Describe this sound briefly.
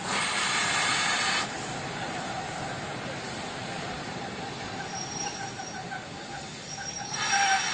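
Steam locomotive and train running slowly alongside a platform, growing louder as they draw near, with a steady squeal.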